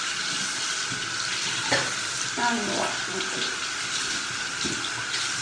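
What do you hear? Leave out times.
Water tap running steadily into a sink.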